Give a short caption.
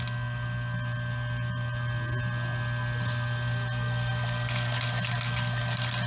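Kirby Lester KL50 counting machine running with a steady motor hum.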